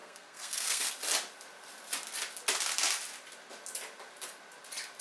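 Clear plastic protective film and tape crinkling and rustling as they are peeled off a glass door and handled. There are louder bursts about a second in and again about three seconds in.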